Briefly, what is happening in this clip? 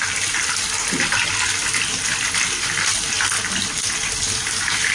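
Tofu cubes deep-frying in hot oil in a wok: a steady sizzle thick with small crackles and pops, as the cooked cubes are lifted out of the oil with a wire spider strainer.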